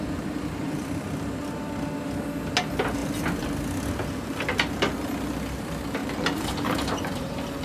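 JCB 3DX backhoe loader's diesel engine running steadily under load while the backhoe digs soil. Sharp knocks and clanks from the steel bucket and arm come several times from about two and a half to seven seconds in.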